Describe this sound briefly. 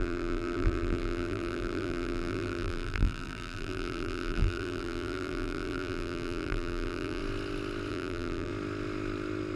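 Honda XR100 mini bike's small four-stroke single running under way, rising in pitch as it winds up, holding steady revs and easing off a few times, with low wind rumble on the microphone.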